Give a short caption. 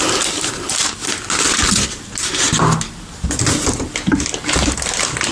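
Clear plastic packaging crinkling and rustling as a wrapped laptop and its foam packing pieces are pulled out of a cardboard box, with a few knocks as it is handled.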